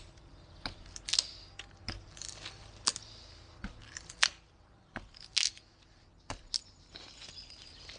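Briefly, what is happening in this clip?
Fiskars utility knife's thin steel blade stuck into a log and levered against the wood: a string of sharp cracks and clicks of wood and blade.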